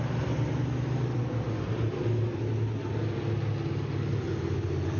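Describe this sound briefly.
A pack of street stock race cars lapping a dirt oval: several engines running hard together, their pitch rising and falling as the cars pass and get back on the throttle out of the turns.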